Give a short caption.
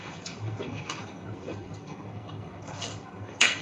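Close-up eating sounds: chewing, lip smacks and scattered soft clicks as fried chicken and noodles are eaten.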